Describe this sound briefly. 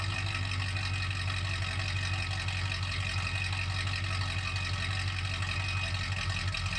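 Old pickup truck engine idling steadily just after a cold start, heard from behind the truck at its exhaust.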